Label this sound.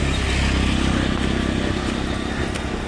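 vehicle engine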